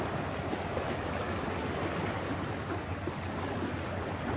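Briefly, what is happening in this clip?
Steady wash of small waves against a stone breakwater, with wind rumbling on the microphone.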